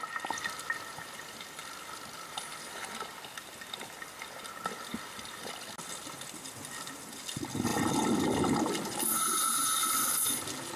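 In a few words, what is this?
scuba bubbles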